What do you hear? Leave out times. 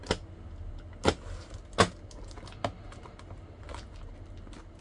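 Utility knife cutting and picking at packing tape and plastic wrap on a parcel: irregular sharp clicks and taps.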